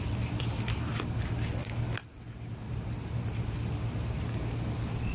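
A few short clicks and taps as a fabric-covered folding solar panel is handled and folded shut, the sharpest and loudest about one and a half seconds in, over a steady low background hum.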